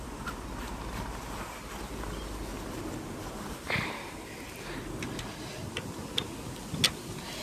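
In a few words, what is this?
road traffic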